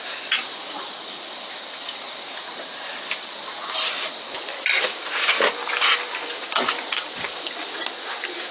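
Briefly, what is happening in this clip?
Kitchen sounds of dishes and utensils: a scatter of light clinks and scrapes.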